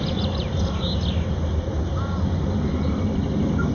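Small birds chirping with short, high calls over a steady low outdoor rumble.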